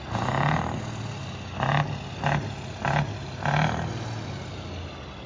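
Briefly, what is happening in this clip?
Scania truck's diesel engine being revved in five short blips, each a quick rise and fall in pitch, between stretches of running.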